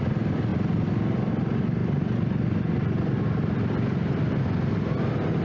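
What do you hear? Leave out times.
Yamaha 115 cc underbone motorcycle's small single-cylinder four-stroke engine running steadily, mixed with the engines of the surrounding motorcycle traffic.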